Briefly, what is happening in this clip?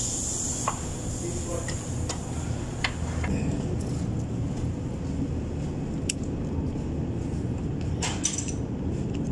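Scattered small metallic clicks and scrapes of hand tools, a screwdriver and a ratchet, working on a truck's disc brake caliper and pads, over a steady low hum.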